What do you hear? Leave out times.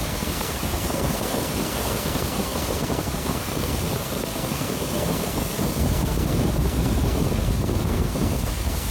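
Steady wind buffeting the microphone over rushing water from a boat's wake.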